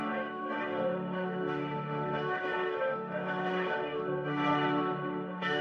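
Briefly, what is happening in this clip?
Church bells ringing together in a continuous peal.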